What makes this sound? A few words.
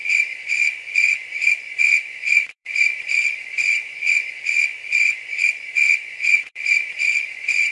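cricket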